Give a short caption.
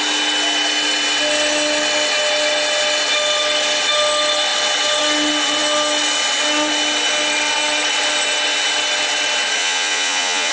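CNC wood lathe's air-cooled engraving spindle cutting a spiral twist into a turning wooden blank. Several steady whining tones run over a continuous hiss of wood being cut.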